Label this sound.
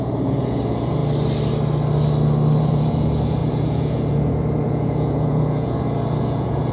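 engine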